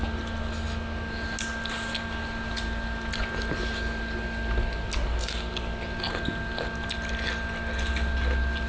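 Close-up eating sounds of grilled chicken being bitten and chewed, with scattered short, sharp wet clicks, over a steady low hum.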